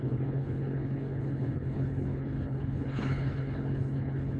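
Steady low mechanical hum of a room, holding one low pitch with fainter higher tones above it, with a short soft hiss about three seconds in.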